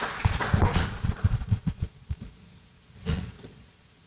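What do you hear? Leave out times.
Handheld microphone being handled: rubbing, taps and knocks on the mic body.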